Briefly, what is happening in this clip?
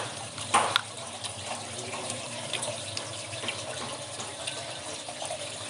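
Wet, smacking chewing and sucking of clams in sweet-and-sour sauce.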